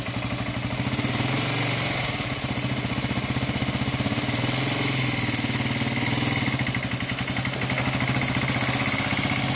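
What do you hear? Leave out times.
Suzuki LTZ400 quad bike's single-cylinder four-stroke engine running at low, fairly even revs, with small rises and dips, as the quad pulls away and rolls slowly in a low gear.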